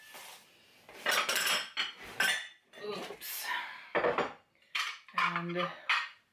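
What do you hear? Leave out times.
Pressed-glass serving dishes clinking and knocking against each other as a stack of them is lifted out of a cardboard box, one strike ringing briefly, with rustling as a hand rummages in the box.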